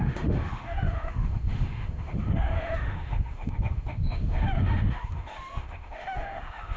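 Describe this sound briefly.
Chickens clucking and calling repeatedly, short high calls one after another.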